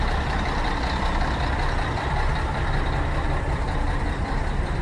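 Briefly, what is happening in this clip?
Diesel bus engine idling steadily, a continuous low hum.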